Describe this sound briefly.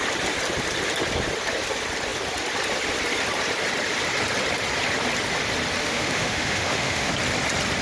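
Heavy hailstorm: hailstones and rain falling hard, a dense, steady hiss.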